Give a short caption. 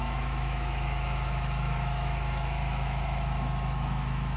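Generator engine running at a steady hum.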